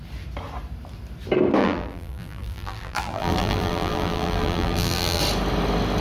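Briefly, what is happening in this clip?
A few knocks.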